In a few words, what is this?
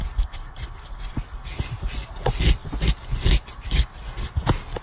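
paper bag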